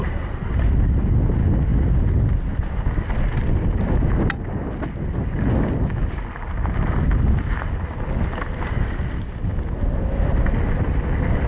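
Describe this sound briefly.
Wind buffeting the microphone of a helmet-mounted camera on a mountain bike descending a rough dirt trail, with the continuous rumble of the ride surging and easing.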